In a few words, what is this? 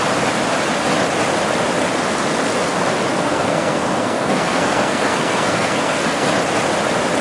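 surf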